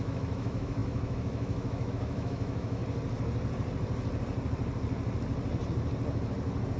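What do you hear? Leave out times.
Heavy diesel engine idling steadily, a constant low hum with no change in speed.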